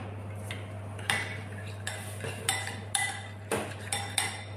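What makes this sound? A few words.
spoon and bowl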